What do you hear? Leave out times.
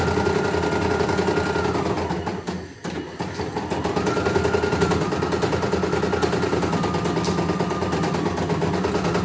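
CNY E900 computerised embroidery machine stitching a design: a fast, steady needle rattle under a high whine that steps up and down between two pitches.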